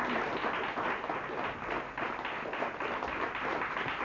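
Studio audience applauding, a steady dense clapping that carries on for some time.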